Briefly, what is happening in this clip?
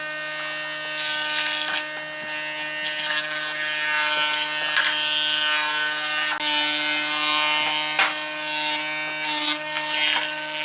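Combination woodworking machine running with a steady motor whine as its jointer-planer cutterhead planes a board, with the rasp of wood being cut and occasional sharp knocks.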